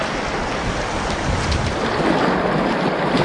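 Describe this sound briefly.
River water rushing steadily over shallow riffles around kayaks.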